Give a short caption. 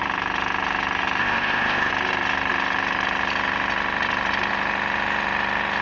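Electric bench grinder motor, fitted with a dimmer speed control, running free with a steady whine.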